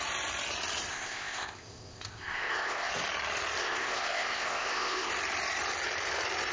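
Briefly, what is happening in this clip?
A hedge trimmer running and cutting through kudzu vines, its motor pitch wavering as the blades bite.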